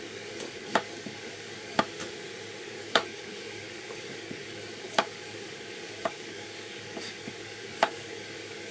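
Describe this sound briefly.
Kitchen knife cutting peeled potatoes into chunks on a cutting board.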